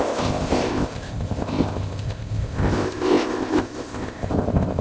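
Skis sliding and scraping over groomed snow in two long swooshes, one about half a second in and another around three seconds in, with wind rushing on the microphone.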